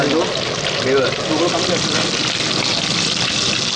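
Fish steaks frying in a wok of hot oil: a steady sizzle with fine crackling.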